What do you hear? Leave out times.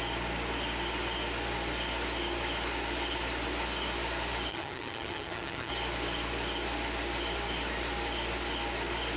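Steady low hum of a fan or electrical equipment, unchanging throughout.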